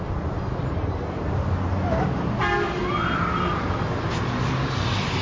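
Road traffic running steadily past, with a vehicle horn tooting briefly about two and a half seconds in and a vehicle passing louder near the end.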